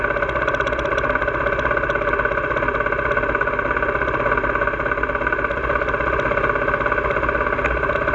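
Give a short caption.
2017 Honda CRF450R's single-cylinder four-stroke engine running under load at a steady pitch, heard close up from the bike, with wind noise.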